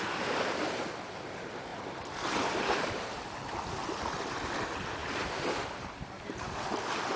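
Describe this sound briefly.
Small waves washing onto a sandy shore in shallow water.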